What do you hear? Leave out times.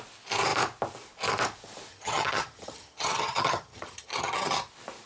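Tissue pattern paper rustling as it is smoothed over fabric.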